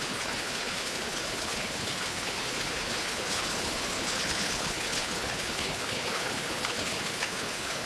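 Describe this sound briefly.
Small forest stream running over mossy rocks, a steady rush of water, with a few short high chirps above it.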